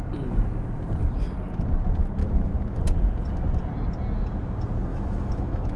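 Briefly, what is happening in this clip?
Steady road and engine noise inside a Chrysler sedan's cabin while it cruises on a highway at about 74 mph: a continuous low rumble, with a few light clicks now and then.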